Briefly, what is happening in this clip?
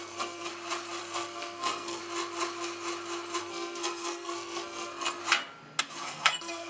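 Small electric wire-rope hoist running with a steady whine as its drum turns.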